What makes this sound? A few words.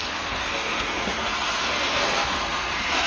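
freight train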